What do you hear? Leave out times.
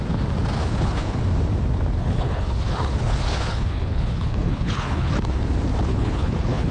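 Wind rushing over the camera's microphone as the skier carrying it goes downhill, a steady low buffeting with the hiss of skis sliding on snow over it.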